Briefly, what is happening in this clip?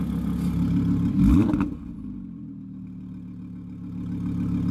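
Audi R8 V10 Plus's 5.2-litre V10 idling.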